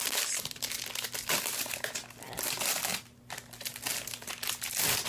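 Plastic wrap crinkling and crackling as it is pulled off a hardcover planner, in a dense run of crackles with louder surges near the start, about halfway through and near the end.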